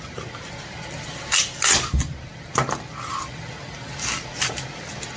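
Cured expanding spray foam being pried and torn off a pack of lithium iron phosphate battery cells: a few sharp crackles and scrapes, the loudest between about one and a half and three seconds in, with softer ones after.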